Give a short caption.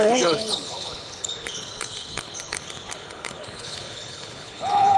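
Basketball dribbling and bouncing on a hardwood court in a large echoing gym, with players' voices in the background.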